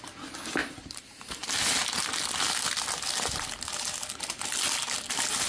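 Thin plastic bag crinkling and rustling in irregular bursts as it is handled, loudest about two seconds in.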